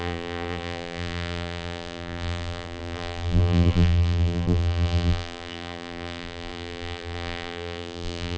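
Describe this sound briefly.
Electric RC helicopter (Flite Wing 200) hovering and flying overhead: a steady whine of its motor and rotor blades.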